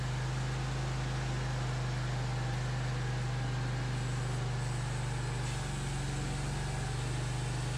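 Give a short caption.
Gasoline engine of a portable bandsaw sawmill starting up and running steadily.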